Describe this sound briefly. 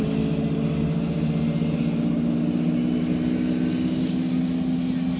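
Chaparral motorboat's engine under hard throttle.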